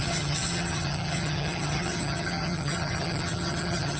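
An engine running steadily at idle: an even, low rumble.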